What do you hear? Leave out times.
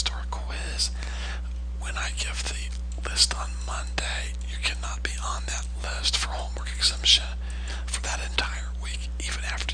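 A person's voice, faint and breathy like whispering, in short irregular bursts over a steady low electrical hum.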